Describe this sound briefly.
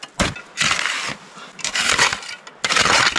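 A metal snow shovel digging into packed snow over and over, with sharp crunching strokes and scraping sweeps as snow is cut and tossed aside.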